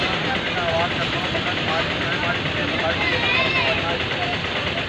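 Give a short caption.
Goods train of covered freight wagons rolling past at a level crossing, a steady rolling noise of wheels on rail.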